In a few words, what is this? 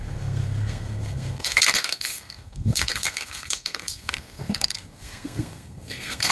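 spray can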